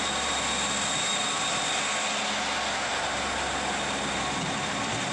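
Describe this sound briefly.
Class 153 single-car diesel unit's engine working as it pulls away.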